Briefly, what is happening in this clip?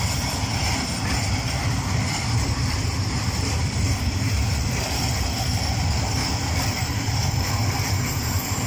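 Freight train of covered hopper wagons rolling past at steady speed: a continuous low rumble and clatter of wheels on the rails.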